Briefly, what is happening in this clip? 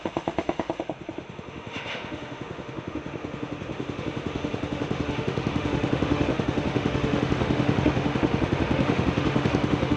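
Engine-driven portable circular sawmill running with a steady pulsing beat while its large circular blade rips lengthwise through a log.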